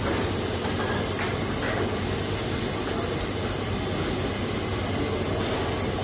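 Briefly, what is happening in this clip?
Rava dosa batter sizzling on a large hot flat griddle as it is splashed on by hand, with the steady rush of a kitchen exhaust hood underneath.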